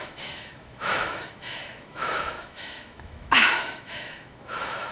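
A woman breathing hard with exertion: five short, sharp breaths, a little over a second apart.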